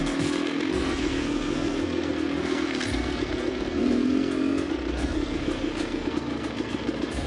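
Two-stroke dirt bike engine running under throttle on a rocky trail, revving up briefly about three and a half seconds in, with short knocks and clatter from the bike over the rocks.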